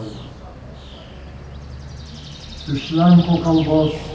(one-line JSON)
{"title": "Sudeikiai, Lithuania, poetry reading, birds", "date": "2012-06-09 11:00:00", "description": "the churchyard. international poetry festival.", "latitude": "55.58", "longitude": "25.68", "altitude": "149", "timezone": "Europe/Vilnius"}